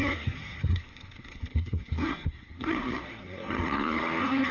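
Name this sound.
dirt bike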